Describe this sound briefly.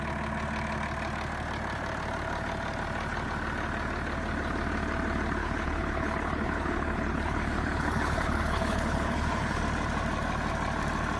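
Perkins Sabre M215 six-cylinder turbocharged marine diesel running steadily at idle on a test stand.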